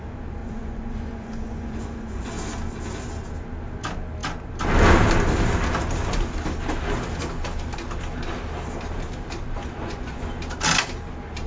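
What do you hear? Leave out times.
Container crane machinery heard from the operator's cab, a steady low hum, while the spreader lowers a container into the ship's hold.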